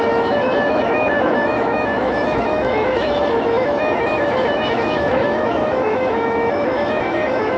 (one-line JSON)
{"title": "North Dock, Dublin, Ireland - A bag pipe on my pocket", "date": "2014-03-17 16:51:00", "description": "A bagpipe player makes a pleasant pad that spruce up the Samuel Beckett bridge's soundscape a couple of hours after Saint Patrick's parade.\nOther points of this soundwalk can be found on", "latitude": "53.35", "longitude": "-6.25", "altitude": "6", "timezone": "Europe/Dublin"}